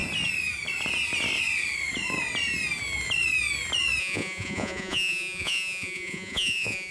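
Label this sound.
firework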